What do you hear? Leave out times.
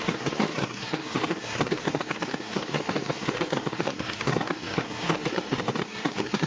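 Professional aerial fireworks display.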